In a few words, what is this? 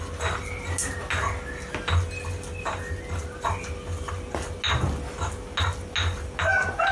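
rooster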